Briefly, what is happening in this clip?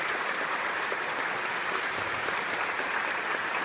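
Audience applause in a large church.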